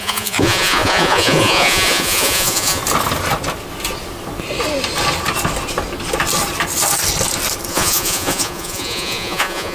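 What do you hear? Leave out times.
Scattered light clicks, taps and rustling from hands handling the opened steel case and parts of a Commodore 8050 disk drive as it is dismantled.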